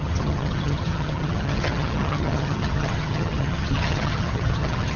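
Sea water washing and splashing steadily against the shore, a continuous rushing noise.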